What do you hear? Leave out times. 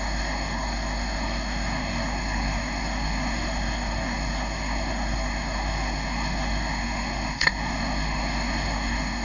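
Steady electrical mains hum made of several constant tones. Three sharp clicks cut through it.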